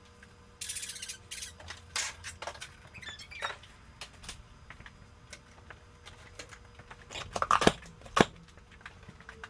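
Plastic baby toys clattering and knocking as they are picked up and tossed together, a run of irregular clicks with two louder knocks about seven and a half seconds in.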